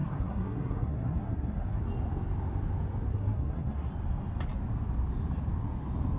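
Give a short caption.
Steady road traffic on a busy city avenue.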